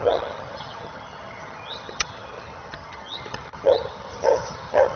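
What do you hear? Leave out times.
An animal barking: seven or so short, sharp barks.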